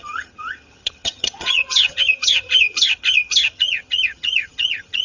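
Common myna calling: three short rising notes, a few sharp clicks, then a fast run of about a dozen repeated sharp notes at about four a second that stops shortly before the end.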